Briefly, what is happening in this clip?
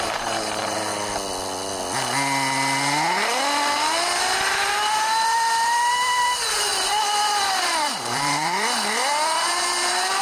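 Nitro RC buggy's small two-stroke glow engine, heard close up from the onboard camera, running at high revs with a high-pitched whine. The pitch dips each time the throttle is lifted.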